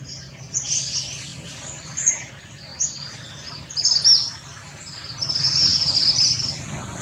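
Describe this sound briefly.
Wild birds chirping, many short high calls scattered throughout.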